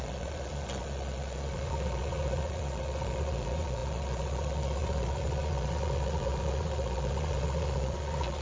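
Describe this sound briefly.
JCB 3DX backhoe loader's diesel engine idling steadily.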